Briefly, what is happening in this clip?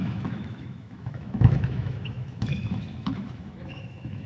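Indoor five-a-side football in a large sports hall: the ball being kicked and thudding about, with trainers squeaking briefly on the court floor.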